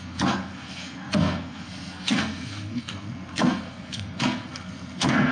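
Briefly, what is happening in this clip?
Hands and forearms striking a Wing Chun wooden dummy's wooden arms and trunk.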